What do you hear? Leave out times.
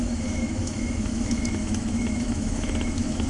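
Mother cat purring steadily, a continuous low rumble, while she nurses her litter of kittens.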